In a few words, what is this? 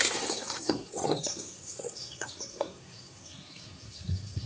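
water splashing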